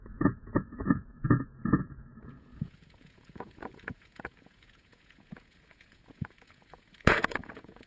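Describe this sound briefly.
Picasso Basik band-powered speargun fired underwater, heard through a camera housing.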